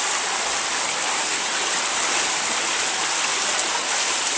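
Steady rushing and splashing water in an indoor swimming pool as a swimmer kicks and strokes through backstroke.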